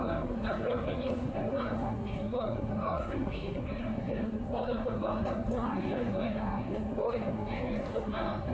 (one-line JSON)
{"title": "Басманный р-н, Москва, Россия - Kursk Station", "date": "2016-06-14 16:25:00", "description": "Before the departure of the train", "latitude": "55.76", "longitude": "37.66", "altitude": "141", "timezone": "Europe/Moscow"}